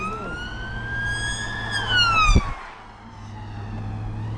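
Emergency-vehicle siren wailing, heard from inside a car: its pitch rises for about two seconds, falls away over the next second, then faintly starts to climb again near the end. Under it the car's V8 engine hums steadily, with a short low thump about two seconds in.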